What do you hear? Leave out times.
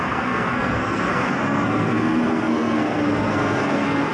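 Steady road traffic noise, a continuous rumble and hiss.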